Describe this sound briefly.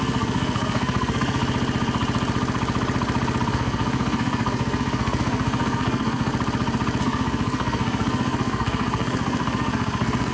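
Small motorcycle engine idling steadily.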